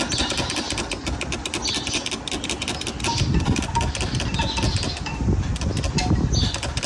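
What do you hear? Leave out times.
Hand trigger spray bottle squeezed rapidly over and over, a quick run of short spritzing clicks, wetting a glued patch on a PVC inflatable boat tube to check the repair for leaks.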